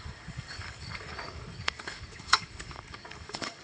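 Boiled noodles being tipped out of a metal colander onto a metal plate: a few sharp metallic clinks and taps, the loudest about two and a half seconds in.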